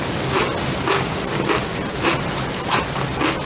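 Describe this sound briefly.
A bite into a salsa-dipped Julio's seasoned corn tortilla chip.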